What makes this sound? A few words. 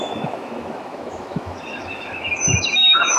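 wild turkey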